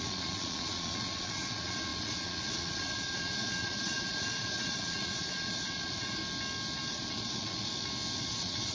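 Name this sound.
crossing bell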